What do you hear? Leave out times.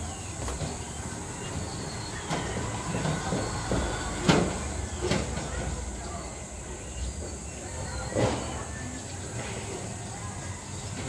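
Strong wind on the microphone, with a scattering of sharp clicks as clothes hangers are hooked onto a metal drying rack.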